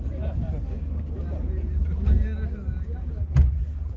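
Steady low rumble inside the cab of a Chevrolet Damas microvan, with faint voices in the background and a single sharp click about three and a half seconds in.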